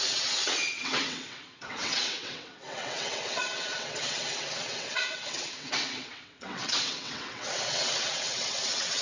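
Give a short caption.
Automatic chain link fence machine running, twisting wire into mesh.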